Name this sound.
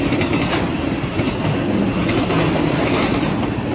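freight train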